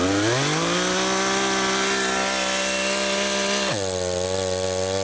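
Gasoline chainsaw revving up to full throttle and running steady, then its engine pitch drops abruptly about three and a half seconds in as the chain bites into ANSI-rated chainsaw chaps and their fibers jam the chain. The sound cuts off suddenly near the end.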